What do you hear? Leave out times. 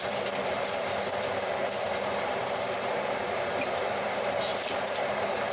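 A kitchen appliance fan running with a steady whir, with a few light clicks of metal tongs on the oven's wire rack as chicken pieces are laid on it.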